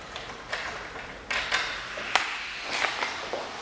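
Sounds of someone walking out through a door: a series of sharp clicks and knocks, about seven in four seconds, the loudest around the middle.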